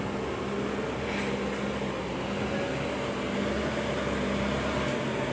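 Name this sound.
truck engine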